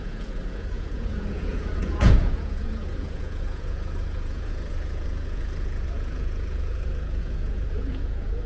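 City street ambience with a steady low traffic rumble, and a single loud thump about two and a half seconds in.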